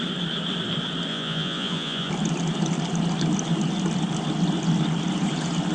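A steady night chorus of frogs calling, with a short whoosh near the very end.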